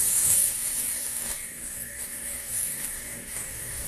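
Thin clear plastic bag rustling and crinkling as it is handled, loudest in the first second and lighter after.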